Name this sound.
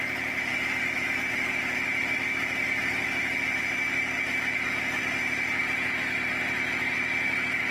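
diesel engine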